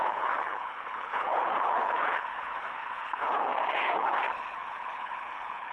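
Riding noise on a camera mounted on a Honda CRF 250L motorcycle: gusts of rushing wind on the microphone, with a single click about three seconds in, easing to a quieter steady rush after about four and a half seconds.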